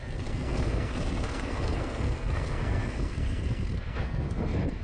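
Wind buffeting an action camera's microphone over a mountain bike rolling down a dirt singletrack: a steady low rumble with the crunch of the tyres and small rattles from the bike. The sound starts abruptly right at the beginning.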